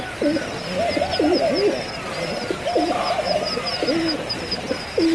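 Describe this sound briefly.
Rock pigeons cooing, low notes that come again and again, over a steady high twittering of small birds.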